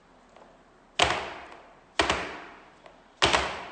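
Stretched canvas covered in wet acrylic pour paint tapped down hard on the tabletop three times, about a second apart, each a sharp thud dying away quickly; this knocks air bubbles up to the surface of the paint.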